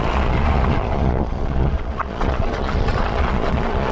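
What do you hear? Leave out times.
Wind buffeting the camera microphone as a fat-tire electric bike rides a dirt trail, with scattered crunches and rattles of the tyres on loose gravel.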